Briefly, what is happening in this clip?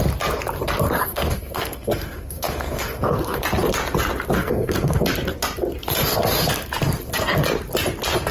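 Two pugs eating a peeled banana from a hand: irregular biting, chewing and lip-smacking, with the odd lick.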